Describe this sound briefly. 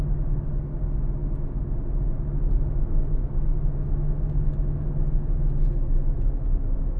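A motor vehicle's engine running steadily with a low hum.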